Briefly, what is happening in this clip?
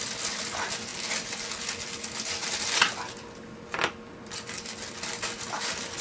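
Plastic packaging bags crinkling and rustling as the parts of a satellite dish scalar kit are unwrapped by hand, with scattered light knocks as pieces are set down on the table.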